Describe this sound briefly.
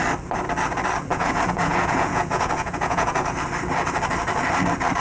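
Faber-Castell PITT pastel pencil shading on sanded PastelMat paper: a faint, continuous scratchy rubbing of pencil strokes.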